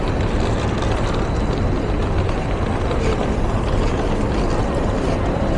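Steady outdoor city-street ambience: an even low rumble and hiss, with no single sound standing out.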